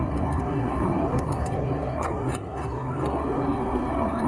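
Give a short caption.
Steady background rumble and hiss, with four sharp metallic clicks and knocks from the steel parts of an IZh-27 shotgun being handled during field-stripping.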